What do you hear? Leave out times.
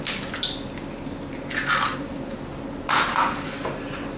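Eggs being cracked into a cast iron frying pan: a run of sharp knocks and taps.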